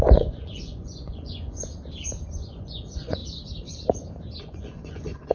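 Small birds chirping busily in quick, short calls. There are two heavy thumps right at the start, and a few sharp clicks later, the clearest about four seconds in.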